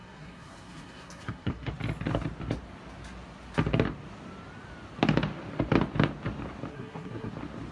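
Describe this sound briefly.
Aerial fireworks shells bursting.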